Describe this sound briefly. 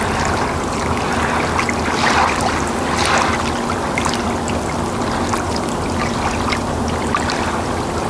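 Small lake waves lapping and splashing irregularly against the shore, with soft trickling between the splashes.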